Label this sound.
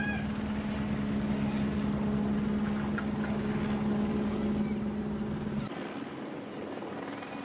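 engine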